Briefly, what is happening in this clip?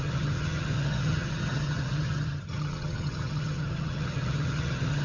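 Tractor engine sounds, running and revving, that change abruptly several times as one clip cuts to the next.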